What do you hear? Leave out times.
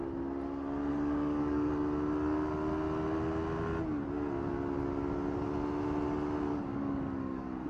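Honda CB500 parallel-twin engine running under way, heard onboard. The revs climb and fall repeatedly, with the pitch dropping quickly several times as the rider rolls off or shifts.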